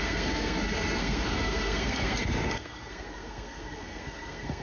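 BMW X5 E70 climate-control blower running at full speed, with a steady rush of air through the dash vents, heard inside the cabin. There is a thump about two seconds in. Just after it, the rush drops abruptly to a much quieter steady hiss.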